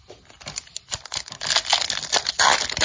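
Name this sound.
card pack wrapper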